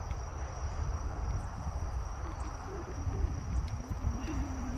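Crickets chirring steadily over a low rumble of wind on the microphone, with a faint low hum that wavers in pitch from about three seconds in and then holds steady.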